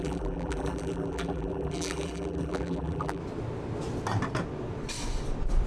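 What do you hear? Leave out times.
A metal ladle clinking against a stainless-steel broth pot and a ceramic bowl as beef noodle soup is dished up.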